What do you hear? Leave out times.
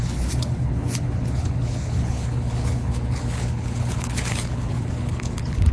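Steady low mechanical hum.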